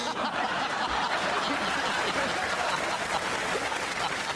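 Studio audience applauding and laughing.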